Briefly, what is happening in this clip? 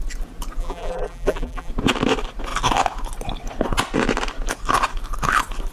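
Close-miked chewing of crunchy snacks.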